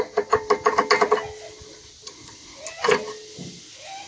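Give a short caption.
Rear brake pads of a Nissan X-Trail rattling and ringing in their caliper as they are knocked and shaken by hand.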